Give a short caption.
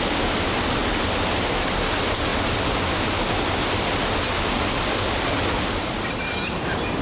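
Mountain river rapids rushing steadily over boulders, a loud continuous roar of white water.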